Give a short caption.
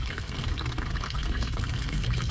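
Water of a small garden stream running and trickling steadily, with a low steady hum underneath.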